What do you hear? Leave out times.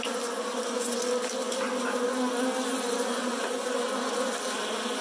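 A mass of Saskatraz honey bees buzzing in a steady, even hum.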